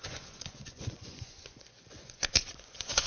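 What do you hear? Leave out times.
Long cardboard box being opened by hand.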